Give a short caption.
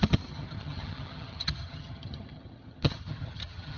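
Aerial fireworks shells bursting overhead: more than a dozen sharp bangs at irregular intervals.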